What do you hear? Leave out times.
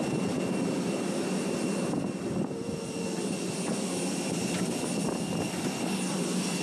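Jet airliner running on the apron.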